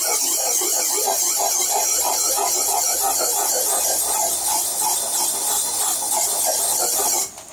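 Steel kitchen cleaver's edge being ground on a sharpening stone in quick small circles, a steady rasping scrape with an even stroke rhythm. The stone is taking metal off fast to re-form a badly worn edge. The scraping stops abruptly near the end.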